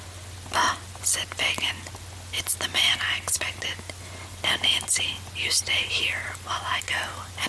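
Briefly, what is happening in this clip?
A person reading a story aloud in a whisper, phrase by phrase, with small mouth clicks, over a steady low hum.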